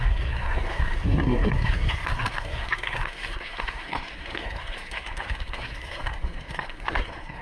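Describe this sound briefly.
Scattered sharp clicks and knocks over a steady low rumble.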